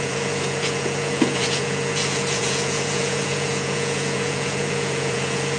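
Steady hum of a running motor-driven machine at the septic tank work site, holding one pitch throughout. A single sharp knock about one and a half seconds in, with a few faint metallic clinks of tools around it.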